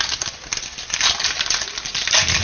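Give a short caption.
Foil wrapper of a 2018 Prizm football card pack being torn open and crinkled by hand.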